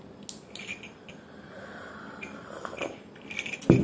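Spoon and ceramic mug of hot Horlicks being handled: scattered light clinks and taps, with a louder knock about four seconds in.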